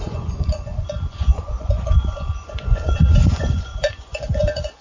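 Bells on a grazing flock of sheep clinking irregularly, with some longer ringing notes, over a loud uneven low rumble.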